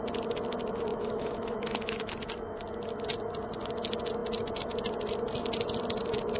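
Rapid, irregular clicking, many clicks a second, over a steady low hum.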